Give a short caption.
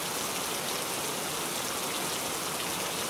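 Steady rain falling, an even hiss with the odd louder drop.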